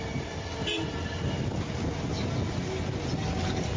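Steady loud rumble and rattle of a moving vehicle heard from on board, with a sharp knock about half a second in.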